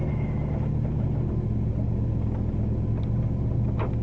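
Triumph TR7 V8's V8 engine idling steadily with a low rumble, heard from inside the cabin while the car creeps forward.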